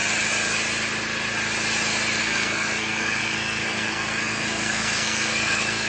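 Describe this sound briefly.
Pressure washer running, a steady motor hum under the hiss of its spray.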